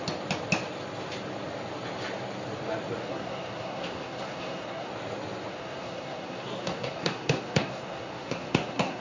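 Metal ladle knocking and scraping against a large metal cooking pot as cream is stirred into a simmering paneer curry. There is a short run of clinks at the start, then a denser run of quick knocks through the last three seconds.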